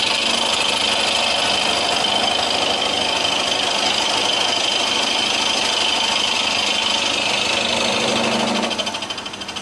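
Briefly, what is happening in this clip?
Milling-machine end mill cutting across the top face of a cast iron engine part.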